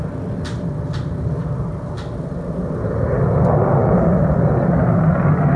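F-16 fighter jet flying past under a low cloud ceiling: a low jet rumble that swells louder about three seconds in as the jet draws nearer.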